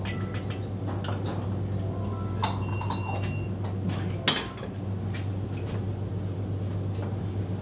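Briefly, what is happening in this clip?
Light clicks and clinks of ceramic tableware as sushi is made and plated.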